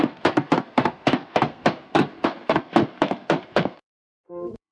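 Evenly spaced heavy thuds, about three or four a second, that stop about three and a half seconds in. A short pitched blip follows near the end.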